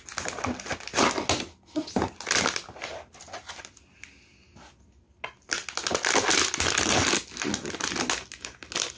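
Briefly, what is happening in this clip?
Packaging being handled by hand: a cardboard blind box rustling and scraping.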